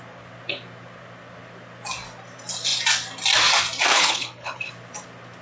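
A silvery foil trading-card pack wrapper being torn open and crinkled by hand, in a run of crackling rustles over about three seconds, loudest a little past the middle.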